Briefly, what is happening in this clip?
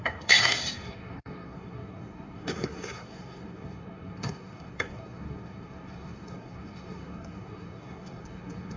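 A metal spoon clinking and scraping against a non-stick frying pan as an omelette is pressed, turned and lifted out: scattered sharp clinks with pauses between them.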